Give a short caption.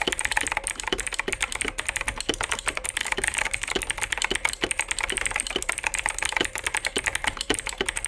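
Typing on a cheap full-size mechanical keyboard with unbranded clicky blue switches in a thin, hollow all-plastic case: fast, continuous clicking broken by a few short pauses. It is very loud, with a hollow, pingy ring from the case and springs.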